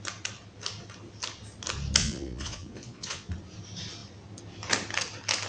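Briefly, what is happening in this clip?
Plastic 3x3 Rubik's cube being turned rapidly by hand.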